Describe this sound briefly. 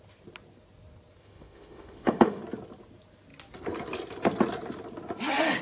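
Gym noises from a barbell box squat.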